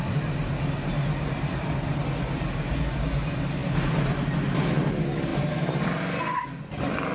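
Chevrolet Chevelle SS's engine running with a steady low rumble, its pitch wavering up and down about three and a half to five and a half seconds in. The sound dips briefly near the end.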